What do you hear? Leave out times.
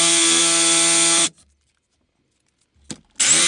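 Milwaukee cordless jigsaw cutting a rectangular opening in a wooden cabinet panel.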